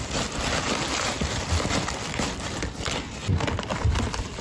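Plastic packaging crinkling and rustling as it is handled: a torn poly courier bag and a clear plastic bag with bubble wrap, with many short sharp crackles throughout.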